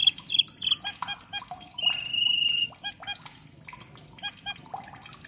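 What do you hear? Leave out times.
Asian glossy starling calling: a busy stream of sharp, high chirps and whistles, including runs of quick sliding notes. The same phrases come round again and again.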